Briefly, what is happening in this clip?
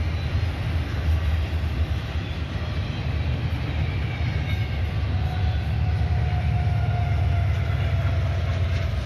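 Double-stack intermodal train's well cars rolling past: steady wheel-on-rail noise with faint high squeals.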